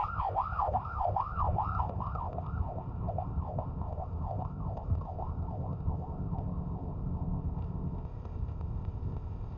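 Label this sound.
siren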